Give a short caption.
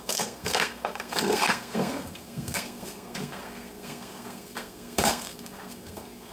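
Plastic cling wrap pulled off its roll and crinkling as it is handled, among scattered knocks and rustles on the countertop.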